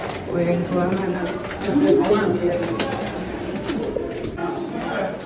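Several people talking at once: overlapping, indistinct voices of a group, with scattered light clicks.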